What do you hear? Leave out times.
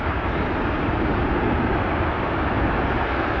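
Airbus A350-1000's Rolls-Royce Trent XWB-97 turbofans at taxi power.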